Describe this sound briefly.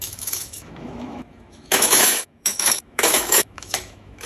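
Dishes and cutlery clinking and clattering in a dishwasher's racks and cutlery basket as they are handled: a string of sharp clinks and knocks, with a few longer rattling stretches.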